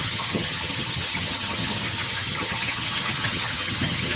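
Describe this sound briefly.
Hot oil sizzling steadily as three sattu-stuffed litti deep-fry in a kadhai, with scattered small crackles.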